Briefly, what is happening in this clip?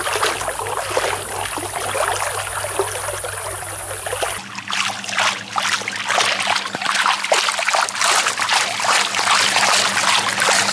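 Legs wading through shallow river water.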